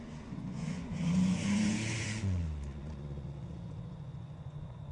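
A derby car's engine revving hard, climbing in pitch for about two seconds under a rushing hiss, then dropping back to a lower, steady run.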